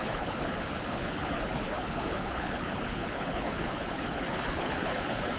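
Swift river water rushing steadily, a loud even wash of noise with no breaks.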